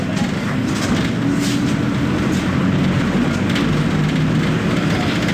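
Engine of a Volkswagen 17.230 OD Euro V bus chassis running while the bus is driven: a steady low drone with tones that shift in pitch a few times.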